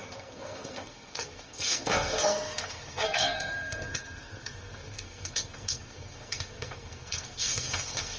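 Metal clinks, knocks and scrapes as the Caminus L wood stove's door and air draft control are worked by hand. One strike about three seconds in rings on briefly. Scattered sharp ticks run between them.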